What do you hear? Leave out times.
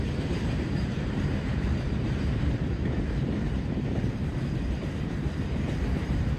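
Double-stack container wagons of a freight train rolling past, with a steady rumble and clatter of wheels on the rails.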